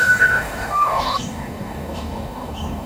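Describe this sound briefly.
Birds calling.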